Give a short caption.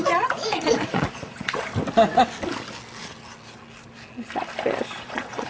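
Splashing and trickling water around a baby in an inflatable swim ring in shallow water.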